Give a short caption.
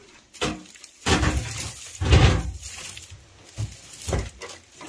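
Scattered rustling and knocking as dry straw is pushed into a clay hearth and a sooty metal kettle on the fire is handled.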